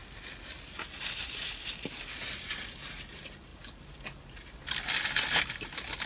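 Paper food wrapper crinkling as it is handled, in short faint rustles and then a louder crinkling burst of about a second about four and a half seconds in.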